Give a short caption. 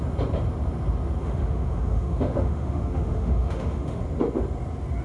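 AN-8800 diesel railcar running along the line, heard from inside the cab: a steady low engine drone with wheels knocking over the rail joints.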